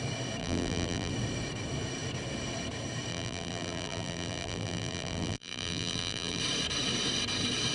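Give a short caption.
A 7-metre engine lathe turning a long steel shaft while the tool takes a cut: steady machine running noise with several constant high-pitched whining tones.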